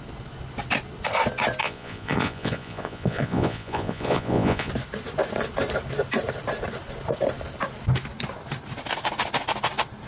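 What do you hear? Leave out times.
Kitchen handling sounds.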